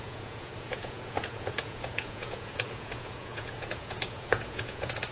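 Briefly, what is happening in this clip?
Buttons of a Texas Instruments TI-30X IIS scientific calculator pressed one after another, a run of soft, irregular clicks as a long string of figures is keyed in to be added up.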